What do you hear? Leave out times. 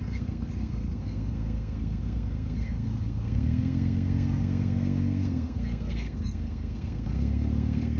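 Dune buggy engine running under way, its low note holding steady for stretches and stepping up and down in pitch several times as the throttle changes.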